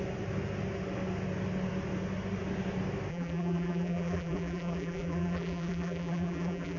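Steady hum of a refrigeration unit running under a frosted rolled-ice-cream cold plate, with a low steady tone. A few short ticks near the end.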